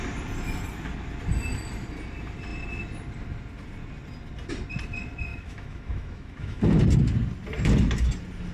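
Street traffic: a steady rumble of road noise and passing motor vehicles, with two louder rushes of noise about six and a half and seven and a half seconds in.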